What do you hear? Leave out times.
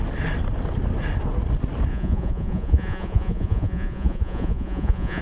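Wind buffeting a helmet-mounted action camera's microphone over the rumble and rattle of a mountain bike riding a trail.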